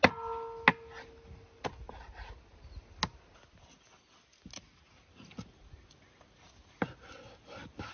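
Kitchen knife chopping a skinned rabbit carcass into pieces on a wooden cutting board: about seven sharp, irregular knocks of the blade into the board. The first and loudest rings with a metallic tone for about a second. Quieter scraping and handling of the meat comes between the knocks.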